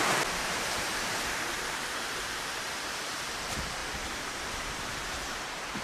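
Steady rushing water of a waterfall and creek, an even hiss. It is louder for the first half second, then drops suddenly to a lower steady level.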